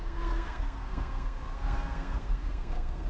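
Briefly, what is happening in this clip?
Lamborghini Huracán LP610-4's 5.2-litre V10 heard from inside the cabin, accelerating hard with its pitch rising through the gears, over heavy road and wind rumble.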